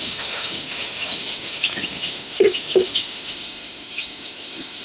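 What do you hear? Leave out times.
Beef burger patties frying in a skillet: a faint sizzle with a steady scatter of small crackles from the fat.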